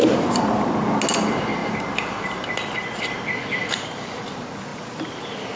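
Scattered light metallic clicks and clinks of an adjustable wrench and a brass quick-disconnect fitting being handled and fitted together by hand.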